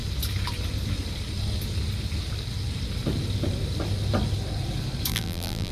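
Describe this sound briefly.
Water splashing and dripping as a long-handled hand net is swept through a shrimp tank and lifted out.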